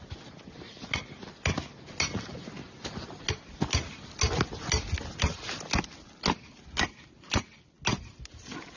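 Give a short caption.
Hammer striking rock to break it open and expose a fossil.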